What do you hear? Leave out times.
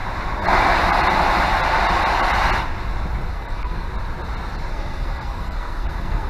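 Passenger train running at speed, heard from inside the carriage by a door window: a steady running rumble.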